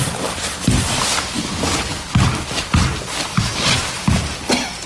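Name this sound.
footsteps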